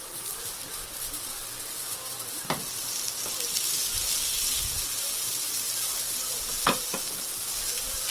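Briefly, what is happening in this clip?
Beef steaks sizzling on a hot, oiled flat steel teppan griddle: a steady frying hiss.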